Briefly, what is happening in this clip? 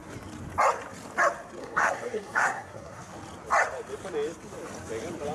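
Protection dog barking at a helper hidden in the blind during the bark-and-hold exercise.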